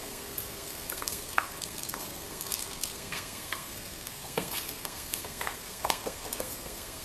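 Metal ladle scooping soft cooked azuki beans from a clay donabe pot, with faint wet squishes and scattered light taps, then a plastic container lid being pressed into place with a few clicks.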